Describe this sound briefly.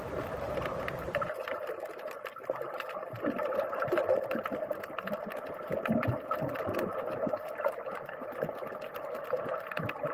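Underwater sound picked up by a submerged camera: a muffled wash of water noise with a steady hum and many scattered clicks and crackles.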